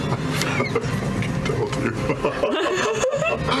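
A group of people laughing together at a table, several voices overlapping, growing fuller in the second half.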